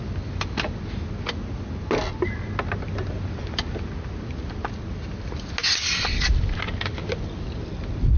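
Light clicks and knocks of a glass whisky bottle and an ice-filled glass being handled, with the bottle set down on a wooden table, the loudest knock about two seconds in. A short hiss about five and a half seconds in, and a low rumble near the end.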